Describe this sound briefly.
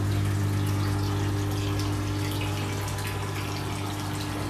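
Water bubbling and splashing in koi holding tanks from aeration and the filter's return flow, over a steady low hum of the pumps.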